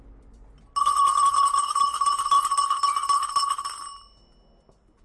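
A bell ringing with rapid repeated strikes for about three seconds. It starts about a second in and then fades out.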